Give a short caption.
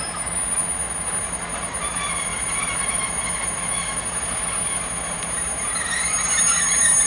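High-pitched metal-on-metal squealing from a rail works train on the track, several shrill tones held together over a low rumble.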